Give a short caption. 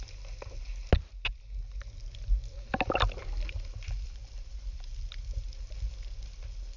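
Scuba diver's regulator breathing, heard underwater on a GoPro.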